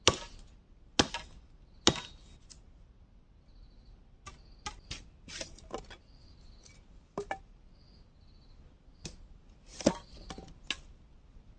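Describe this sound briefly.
Machete chopping into a length of bamboo.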